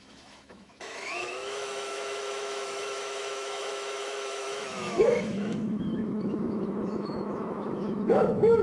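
An electric motor starts with a steady whine, then drops in pitch about halfway through as it bogs into a harsh, grinding noise that grows louder, with a brief louder burst near the end.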